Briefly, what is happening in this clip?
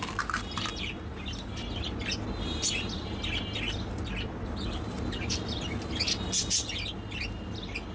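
Small sugar-coated chocolate buttons clicking and tapping as they are handled and dropped into a small clear plastic jar, in scattered sharp ticks.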